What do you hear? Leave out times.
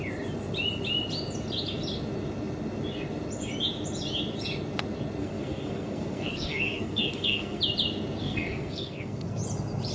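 Wild birds chirping and calling, short sweeping notes coming in scattered bursts over a steady low background noise.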